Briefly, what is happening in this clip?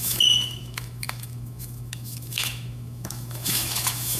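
Plastic packaging crinkling and rustling as hands handle small plastic jars of acrylic nail powder, with a couple of sharp clicks.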